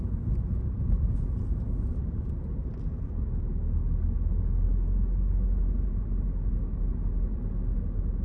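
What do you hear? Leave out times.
Road and engine noise inside a moving car's cabin: a steady low rumble from the tyres and drivetrain on an open suburban road.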